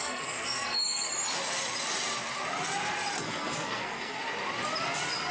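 Automated side-loader garbage truck's diesel engine running while its hydraulic arm grabs and lifts a wheeled recycling cart, the hydraulics whining and rising and falling in pitch as the arm moves. A few brief high squeaks come near the start as the truck stops.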